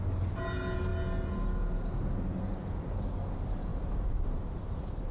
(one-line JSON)
{"title": "Florac, Rue du Rempart, the bells.", "date": "2011-07-14 19:08:00", "description": "Florac, Rue du Rempart, the bells\nFanfare in the background for the 14th of July", "latitude": "44.32", "longitude": "3.59", "altitude": "556", "timezone": "Europe/Paris"}